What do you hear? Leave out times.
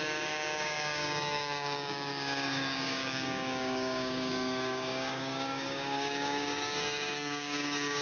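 DLE-20 single-cylinder two-stroke gasoline engine of a quarter-scale RC Yak 54 in flight. The engine note wavers up and down in pitch and loudness as the plane manoeuvres.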